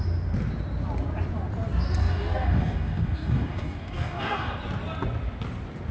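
A run of dull low thumps, with faint voices later on.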